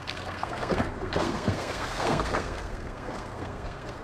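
Shallow seawater splashing and sloshing close to the microphone as a person wades through it, with several short splashes.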